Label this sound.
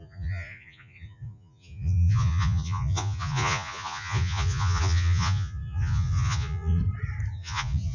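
sand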